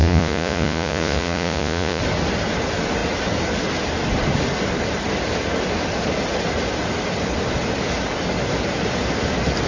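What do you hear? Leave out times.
Heavy rain falling steadily, an even hiss.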